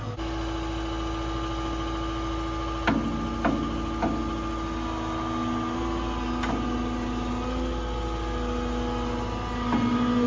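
A heavy-equipment engine runs steadily at a constant speed. Several sharp knocks come over it, a cluster about three to four seconds in, another near seven seconds and one near the end.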